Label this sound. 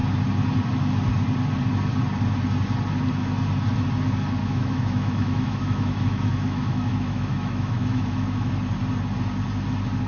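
motor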